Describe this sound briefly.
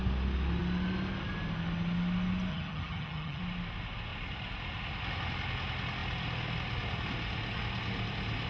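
Mercedes-Benz Unimog U 5023's four-cylinder diesel engine running steadily at low revs as the truck crawls over a steep ramp, with a constant hiss over the engine.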